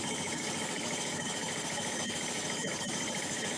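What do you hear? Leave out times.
Zanussi Electrolux 6 kg front-loading washing machine spinning its drum at speed: a steady machine whine with a fast, even rattle of vibration.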